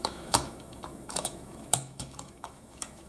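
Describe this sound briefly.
Irregular sharp plastic clicks and taps of Lego pieces as large wheels are pressed onto the axles of a Lego City Forest Tractor and the model is handled. There are about a dozen clicks, unevenly spaced.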